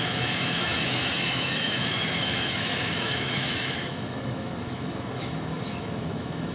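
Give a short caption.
Outdoor ambience picked up by a NEEWER CM22 wireless lavalier mic in mono mode, with its low-cut filter on and a furry windscreen fitted: a steady hiss over a low, even hum of distant machinery.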